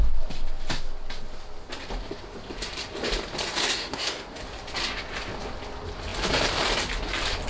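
Someone rummaging off to the side for bags of candy: scattered knocks and clicks with bursts of plastic packaging rustling.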